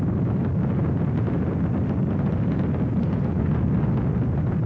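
Space Shuttle liftoff: the solid rocket boosters and main engines running at full thrust, a loud, steady rumble with crackling.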